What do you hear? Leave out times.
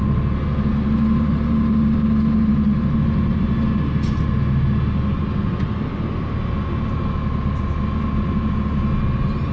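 Claas 95E rubber-tracked tractor's engine running steadily under load while it pulls a nine-furrow plough, with a steady high whine over the low engine drone.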